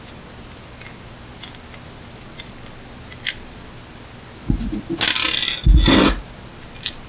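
Small hard-plastic toy parts clicking and clattering as action-figure face masks are pushed sideways into a tight-fitting plastic backpack case: a few faint light clicks, then a burst of sharper clicks and rattling with a couple of dull bumps about four and a half seconds in, and one more click near the end.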